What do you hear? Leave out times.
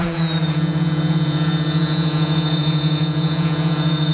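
Quadcopter's brushless electric motors and propellers humming steadily with a fast pulsing beat and a high whine as it lifts off and climbs.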